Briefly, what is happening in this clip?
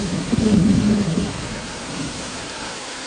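Wind buffeting the camera microphone: a low rumble that comes in gusts.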